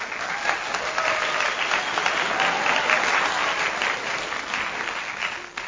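Applause: many hands clapping at once, with a few faint voices in it, fading out near the end. A loud sudden sound cuts in right at the end.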